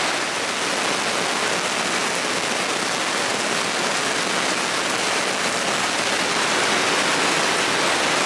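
Heavy rain falling steadily, an even hiss with no breaks, heard from under a boat's canopy.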